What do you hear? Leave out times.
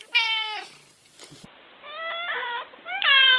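Domestic cats meowing: one cat gives two short meows.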